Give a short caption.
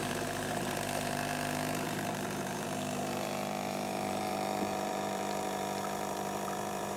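Oster espresso machine's pump running with a steady hum as it brews a double shot of espresso.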